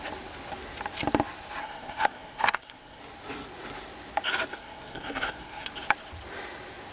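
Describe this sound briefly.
A ground squirrel (suslik) eating a biscuit held in its paws: irregular crisp crunches and clicks, some in quick clusters, over a faint steady hum.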